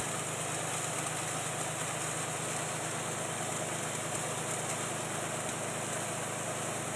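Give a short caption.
Small 6.5 hp engine running steadily under load, driving a combined grass chopper and feed-grinding mill as grass stalks are fed through and chopped.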